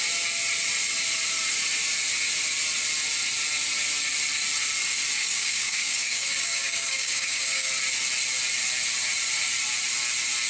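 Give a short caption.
Novatec D902SB-B12-11S rear hub's 40-engagement-point freehub ratcheting as the wheel coasts.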